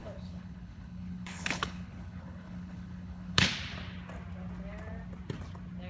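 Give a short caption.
Volleyballs being tossed, set and bouncing on a gym floor.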